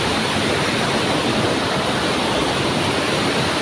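Steady rush of a fast-flowing river over rocks, an even hiss of water with no distinct splashes.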